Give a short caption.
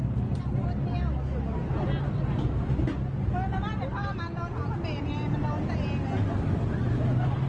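Busy street-market ambience: several people talking in the background over a steady low hum of motor traffic.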